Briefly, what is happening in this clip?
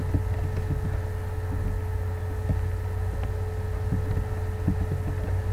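A loud steady low electrical hum with a steady higher tone above it, and soft irregular taps of computer keyboard keys being typed.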